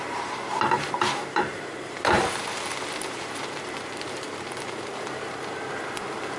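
Dosa sizzling on a non-stick pan as it is flipped with a spatula. A few light taps come about a second in and a louder knock just after two seconds, then steady sizzling.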